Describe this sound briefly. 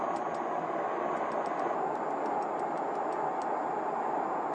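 Hand hammer striking a red-hot leaf-spring steel blade on an anvil.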